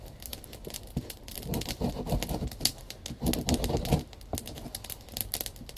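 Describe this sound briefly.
Delta Whiskey Farnhawk knife shaving feather-stick curls off a wooden stick: scraping strokes of the blade on the wood, coming in short irregular runs with pauses between.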